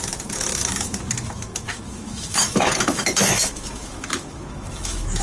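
Steel tools clinking and clattering as a hub puller is taken off a classic Mini's rear brake drum and set down on the floor, with the loudest cluster of clanks a little past the middle.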